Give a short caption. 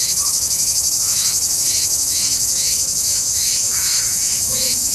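A steady, high-pitched chorus of insects with a fine pulsing texture.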